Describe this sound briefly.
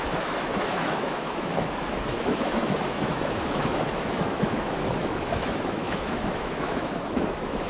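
Steady rush and splash of creek water moving around a kayak.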